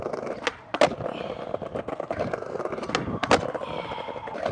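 Skateboard wheels rolling over brick pavers, rattling over the joints, broken by several sharp wooden clacks of the board being popped and landing, the loudest about a second in and two more a little after three seconds.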